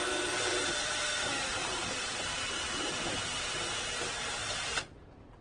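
Electric drill running steadily, spinning a bent steel push rod used as a makeshift bit to drill out a small hole in a tight corner. It cuts off suddenly about four and a half seconds in and starts up again near the end.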